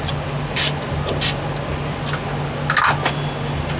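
Pump bottle of makeup setting spray misted at the face in three short hisses, each about three-quarters of a second apart. A louder single knock follows about three seconds in.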